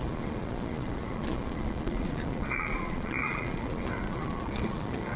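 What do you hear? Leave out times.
Crickets chirping in a steady, high, unbroken trill, a night-time insect chorus, with a few faint knocks.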